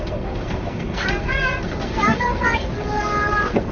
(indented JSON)
{
  "title": "Zhunan, Miaoli - inside the Trains",
  "date": "2012-02-01 21:23:00",
  "latitude": "24.68",
  "longitude": "120.88",
  "altitude": "7",
  "timezone": "Asia/Taipei"
}